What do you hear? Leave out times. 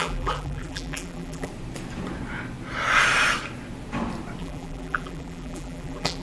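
A man's breathy exhalations and mouth noises.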